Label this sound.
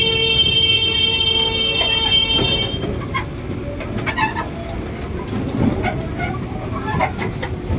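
vehicle horn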